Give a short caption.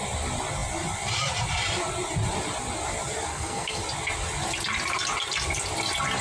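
Coconut milk being poured and strained through a plastic colander into a metal basin: steady splashing and trickling of liquid, with wet squelches from the grated coconut pulp being worked by hand in the strainer.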